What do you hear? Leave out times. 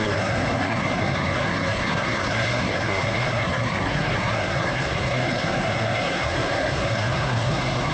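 Light helicopter hovering low overhead, its engine and rotor running steadily and loud without a break.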